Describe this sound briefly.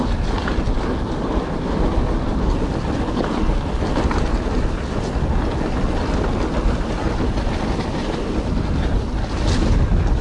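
Wind buffeting a GoPro's microphone over the rumble of a Calibre Triple B full-suspension mountain bike's tyres rolling along a muddy dirt singletrack, with scattered clicks and rattles from the bike.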